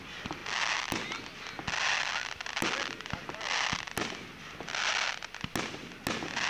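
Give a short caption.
Fireworks display: aerial shells bursting as about seven sharp bangs at irregular intervals, with a hissing noise swelling and fading between the reports.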